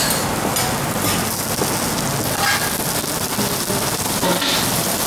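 Food sizzling on a steel teppanyaki griddle: a steady hiss with a few sharper crackles, the loudest about two and a half and four and a half seconds in.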